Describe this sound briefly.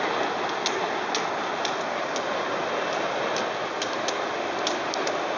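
Two burning fire sticks being spun: a steady rushing of flame with many scattered sharp crackles.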